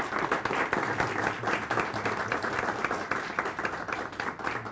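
Audience applauding, a dense patter of many hands clapping that holds steady, then thins out and fades near the end.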